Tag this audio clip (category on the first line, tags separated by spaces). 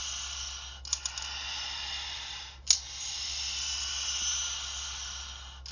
Sound effects > Human sounds and actions
breath inhale exhale Blue-Snowball breathing-machine human voldyne Blue-brand